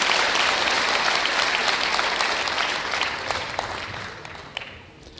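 Audience applauding, dying away about four to five seconds in.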